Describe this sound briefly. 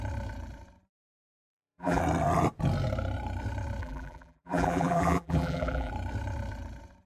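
A run of wild animal calls.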